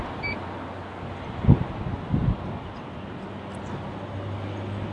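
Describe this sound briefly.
Toyota power driver's seat motors running as the memory seat returns to its saved position.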